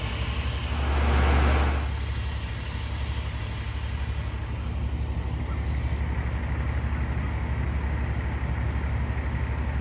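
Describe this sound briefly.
Diesel engines of parked fire trucks idling steadily.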